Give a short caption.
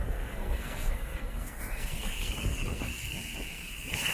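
Wind buffeting a small camera's microphone.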